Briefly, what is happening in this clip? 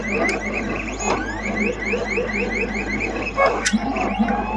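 Stepper motors of an XYZprinting da Vinci mini w+ 3D printer whining in quick rising and falling pitches as the print head moves over the bed laying down the first layer.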